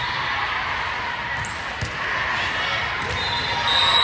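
Spectators at a volleyball match chattering and calling out in a large hall. A ball thuds on the hardwood floor a few times.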